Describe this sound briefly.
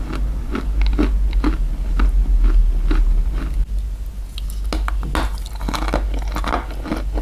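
Close-miked crunching and chewing of a hard chunk of edible clay, with many sharp cracks as pieces break off between the teeth.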